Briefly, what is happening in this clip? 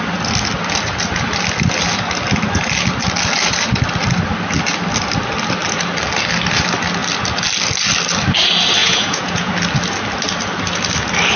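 Foil-lined plastic candy packet crinkling and crackling in the hands as it is worked and torn open, many small crackles throughout.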